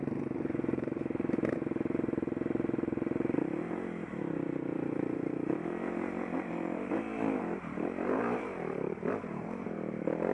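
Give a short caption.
Enduro dirt-bike engine running at a steady idle.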